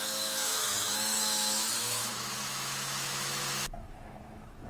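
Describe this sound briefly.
Makita GA4033 angle grinder, rigged as a disc sander, running with a wooden block pressed to its sanding disc: a steady motor whine over a scratchy grinding noise, the pitch wavering as the pressure on the wood changes.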